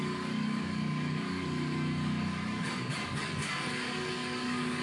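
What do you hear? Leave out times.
Heavily distorted electric guitar, a Jackson JS30RR played through a Bugera 333 valve amp head, chugging out metal riffs in a steady, dense wall of sound.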